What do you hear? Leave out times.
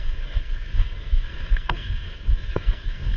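Mountain bike rolling over a dry dirt trail: tyres crunching on the dirt, low wind noise on the rider's camera microphone, and several sharp ticks and rattles from the bike.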